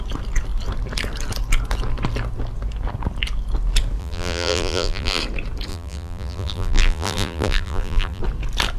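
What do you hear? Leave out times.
Close-miked eating of spicy crayfish: shells cracking and crunching as they are pulled apart and bitten, and the meat chewed, in a steady run of sharp crackles. A few longer, noisier stretches come in along the way.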